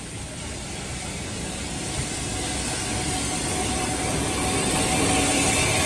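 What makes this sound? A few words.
steam train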